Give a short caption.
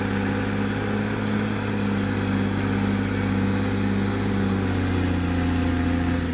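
Caterpillar D6R XL bulldozer's diesel engine working hard as the blade pushes soil.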